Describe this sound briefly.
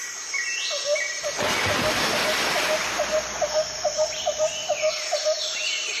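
Several birds chirping and calling outdoors: short falling chirps, runs of quick repeated notes and a lower pulsed call.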